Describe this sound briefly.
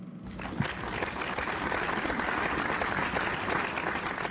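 A group of people clapping in applause.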